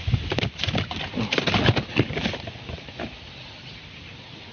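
Quick flapping, slapping and rustling of a just-landed crucian carp thrashing in a mesh landing net as it is handled, dying down about two and a half seconds in.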